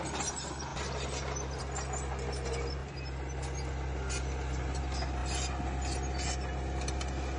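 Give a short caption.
Crawler bulldozer's diesel engine running steadily under load, with clanking and squealing from its steel tracks.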